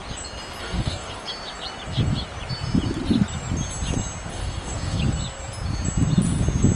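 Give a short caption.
Wind chimes ringing irregularly in a gusty wind.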